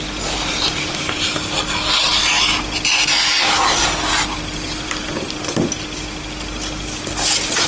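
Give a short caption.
Sheets of cardstock and patterned paper being handled, slid against each other and rubbed flat as layers are glued onto a card. The sound comes in several short scratchy rubbing spells, with a few light taps between them.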